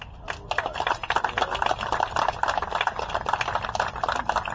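Audience applauding, the clapping starting about half a second in and keeping up.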